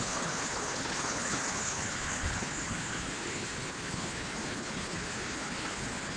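Steady rush of muddy floodwater from a cloudburst flash flood pouring across the road and down the river. A brief low thump comes about two seconds in.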